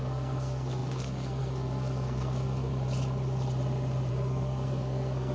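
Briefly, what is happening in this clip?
JCB 3DX backhoe loader's diesel engine running at steady revs after revving up, with an even, unchanging note as the machine drives.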